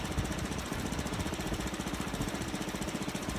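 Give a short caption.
An engine running steadily at a constant speed.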